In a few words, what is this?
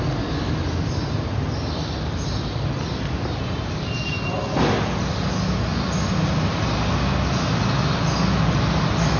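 ambient noise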